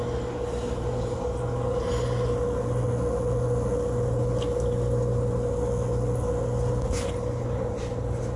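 Steady hum of a running reef aquarium's equipment: a low drone with a constant higher tone over it. A short click comes about seven seconds in.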